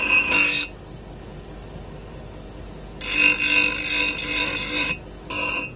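Bench grinding wheel screeching as a steel kasi blade is pressed against it in passes: about a second at the start, a longer pass of about two seconds from about two and a half seconds in, and a brief touch shortly after. The grinder's motor keeps running steadily between the passes.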